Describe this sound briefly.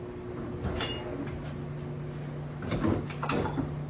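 Microwave oven being set to heat: a few knocks and clunks.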